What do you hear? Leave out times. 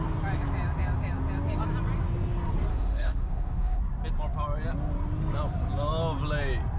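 BMW 335's engine heard from inside the cabin while it is driven on track, its revs rising and falling in smooth swells over a steady low road and tyre rumble.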